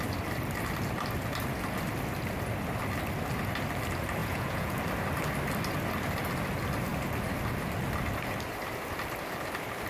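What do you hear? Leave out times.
Storm wind blowing through trees, with rain falling.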